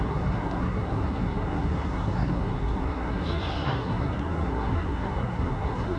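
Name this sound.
ambience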